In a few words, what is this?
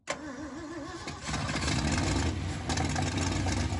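truck engine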